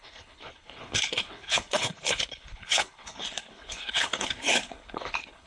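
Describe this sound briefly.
Spade and gloved hand digging in stony soil.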